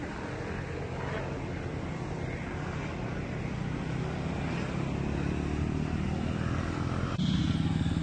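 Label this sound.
engine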